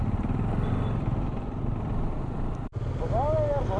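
Bajaj Dominar 400 single-cylinder motorcycle being ridden: a steady engine rumble mixed with wind noise on the microphone. The sound drops out for an instant about three quarters through, and a voice comes in near the end.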